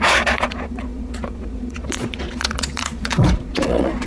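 Scattered clicks, taps and crinkles of a clear plastic ornament being handled right up against the microphone, with one duller knock about three and a half seconds in.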